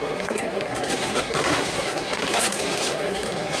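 Close-miked eating of KFC fried chicken: a few sharp crunching and clicking mouth sounds, the loudest about one and a half and two and a half seconds in, over a steady low hum.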